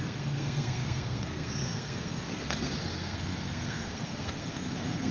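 A steady low hum and rumble, with a faint click about two and a half seconds in.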